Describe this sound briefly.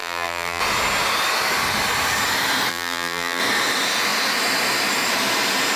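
Dyson hair dryer running steadily on a higher power setting: an even rush of air with a faint high-pitched motor whine, without cutting out now that its faulty cord has been repaired.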